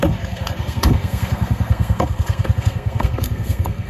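Cleaver chopping fish on a wooden block, sharp chops about once a second. Under them a small engine idles with a fast, even low throb.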